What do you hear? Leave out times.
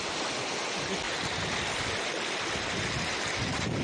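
River water flowing steadily.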